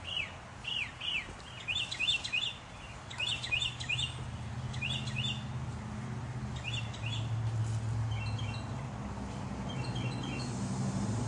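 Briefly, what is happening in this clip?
Backyard songbirds chirping and singing.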